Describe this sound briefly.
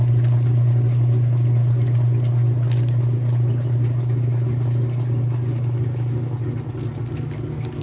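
Whirlpool direct-drive top-load washing machine running in its rinse cycle, its motor giving a loud, steady low hum.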